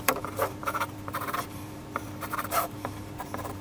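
Pencil sketching on paper: short, quick scratching strokes coming in uneven runs, several a second.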